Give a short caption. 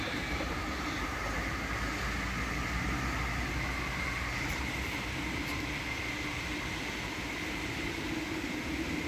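Automatic car wash running.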